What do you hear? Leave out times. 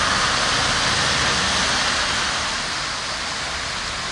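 Road traffic passing on a snowy, wet road.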